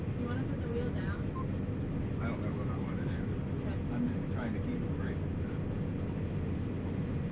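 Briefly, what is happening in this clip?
Combine harvester running steadily while cutting soybeans, heard from inside its cab: a constant low engine and machinery drone that does not change in level.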